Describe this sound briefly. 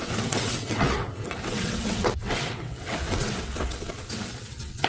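Hands crushing and sifting crumbled dyed gym chalk: gritty crunching and rustling of chalk lumps and powder, with irregular small crackles as pieces break.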